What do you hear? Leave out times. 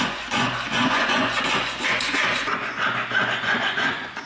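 A needle file rasping on a 12k white gold ring in quick, repeated strokes.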